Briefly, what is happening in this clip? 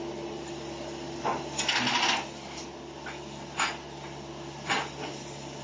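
Doosan DH80 small excavator's diesel engine running steadily.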